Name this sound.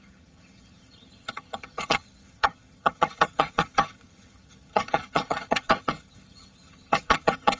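bird pecking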